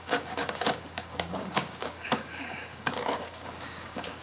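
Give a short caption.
Knife cutting into the crisp skin of a whole roast pig (lechon), a run of irregular sharp crackles and crunches as the blade works through.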